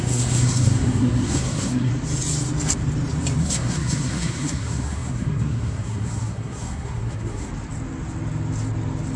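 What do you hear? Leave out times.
Steady low machine hum, with a few faint light clicks.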